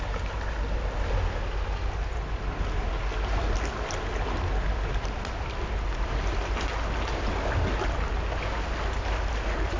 Triq Għajn Tuta, Il-Mellieħa, Malta - water off the trail
water splashing in the small, rocky dock. it's a hidden dock, some kind of small ship facility hidden in the rock cliff. seemed abandoned. a concrete platform, 3 or four buildings, sort of warehouse type, in complete ruin. place covered in various trash. substantial amount of trash also in the water. every splash moves about a bed of plastic in all forms and shapes. (roland r-07)